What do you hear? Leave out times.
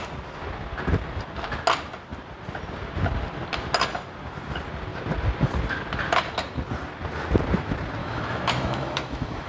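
A wrench on the wheel nuts as a refitted wheel is tightened.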